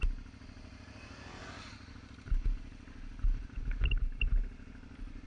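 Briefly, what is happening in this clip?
Motorcycle engine running steadily while riding.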